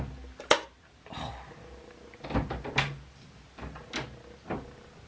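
Handling noise from a phone carried about close to the body: scattered knocks and rustles, with hair brushing over it. The loudest knock comes about half a second in.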